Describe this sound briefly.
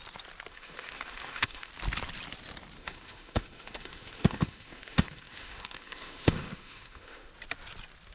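Technical ice axes, and the climber's crampons, biting into waterfall ice: about a dozen sharp, irregular strikes spread through the stretch.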